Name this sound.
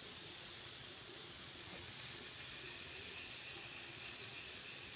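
insects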